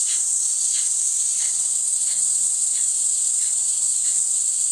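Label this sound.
insect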